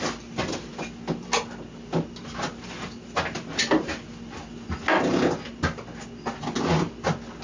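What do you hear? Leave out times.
Rustling parchment paper and clicking plastic blocks being handled on a workbench.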